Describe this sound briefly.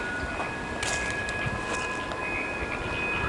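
A distant diesel freight train with four locomotives running past, a steady rumble with thin, high steady squeals drawn out over it.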